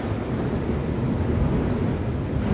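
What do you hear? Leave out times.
Heavy sea swell breaking against a seawall: a steady rumble of surf.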